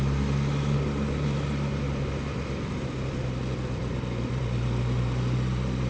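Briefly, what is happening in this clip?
Suzuki GSX-S1000GT's inline-four engine running under way with a low rumble.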